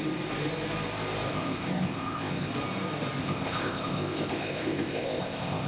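Large radio-controlled CH-47 Chinook scale model helicopter hovering close to the floor with both tandem rotors turning: a steady, even drone of rotors, motors and gearing, with several whining tones held at one pitch.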